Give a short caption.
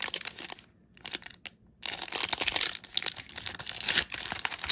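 Foil wrapper of a trading-card pack crinkling and tearing as it is ripped open by hand. It comes in two bouts.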